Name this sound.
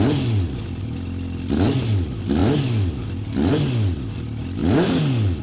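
motorcycle exhaust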